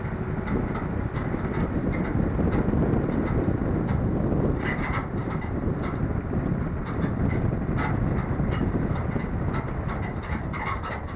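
Small off-road vehicle driving over a rough dirt track: a steady engine and road rumble, with frequent rattles and knocks that come thicker from about four and a half seconds in.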